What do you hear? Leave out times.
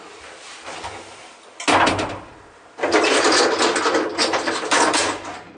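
Passenger elevator's folding car doors closing with a loud, rattling metal clatter, after a few sharp clicks from the elevator's gear.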